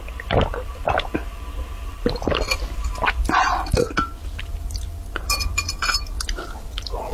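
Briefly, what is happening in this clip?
Close-miked eating sounds.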